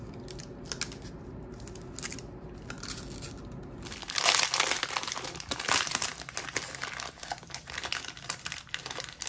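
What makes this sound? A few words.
plastic wrapper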